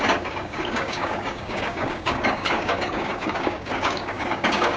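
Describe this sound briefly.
A person eating by hand close to the microphone: chewing and smacking with many soft, irregular clicks, with a bird calling in the background.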